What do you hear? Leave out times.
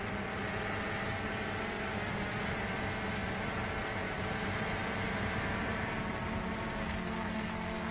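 DJI Phantom 2 quadcopter's four brushless electric motors and propellers whirring steadily and loudly, heard from a camera mounted on the drone itself. The pitch wavers briefly several times as the motors change speed.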